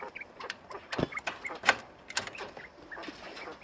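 Jumbo golden coturnix quail giving short, soft peeping calls and shuffling in a hutch, with a few light clicks and a dull knock about half a second in.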